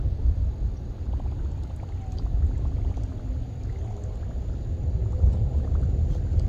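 Wind buffeting the microphone: a steady low rumble, with a few short clicks near the end.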